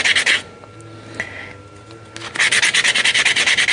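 Worn metal reliefing block rubbed in quick back-and-forth strokes across an embossed natural brass ring blank, lightly sanding the raised pattern so it stands out. The strokes stop about half a second in and start again about two and a half seconds in.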